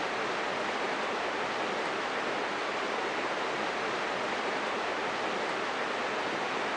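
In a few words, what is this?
water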